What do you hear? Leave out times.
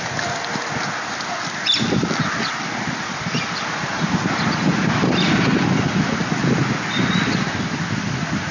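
Muffled hoofbeats of a pony trotting on a sand arena, growing louder as it passes nearer the microphone.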